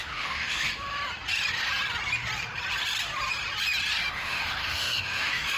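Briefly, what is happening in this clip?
A flock of wild parrots squawking and chattering as they settle at a roost, many short harsh calls overlapping.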